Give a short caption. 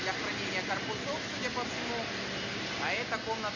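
Steady running noise of an industrial honey-extraction line, its machinery droning with a constant low hum.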